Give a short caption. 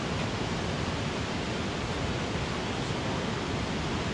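A mountain creek rushing over rocks, a steady even rush of water.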